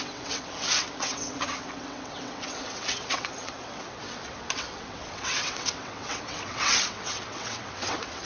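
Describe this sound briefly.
Gloved hands pressing and smoothing loose potting compost around a young avocado tree in a large pot: soft, irregular crunching and scraping of soil.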